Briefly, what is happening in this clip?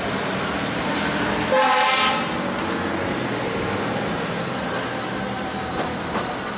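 Fire apparatus on an emergency response.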